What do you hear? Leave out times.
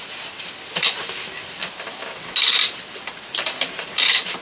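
Workshop handling noises from taking apart a 1965 Corvette seat by hand.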